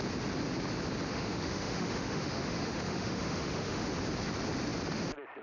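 Loud, even rush of wind over the microphone of a camera mounted outside a light aircraft (an Inpaer Conquest 180) in flight. It cuts off suddenly near the end, giving way to the quieter cabin sound.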